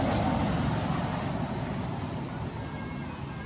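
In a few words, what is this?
background noise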